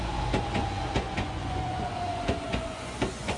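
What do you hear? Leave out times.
A Keisei electric commuter train arrives and brakes to a stop at the platform. Its wheels clack over the rail joints and its motor whine falls steadily in pitch as it slows. Steady high tones follow while it stands.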